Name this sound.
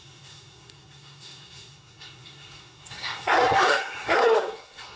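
dog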